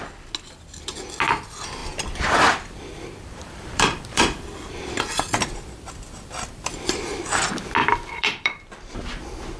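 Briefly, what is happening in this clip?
Blacksmith's hand hammer striking a hot leaf-spring steel blade on an anvil: a run of light, irregularly spaced blows that straighten the forged blade.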